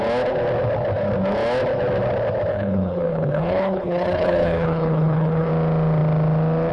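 BMW car's engine revving hard during a burnout, the revs rising and dipping several times and then held high and steady for the last few seconds as the rear wheels spin and smoke.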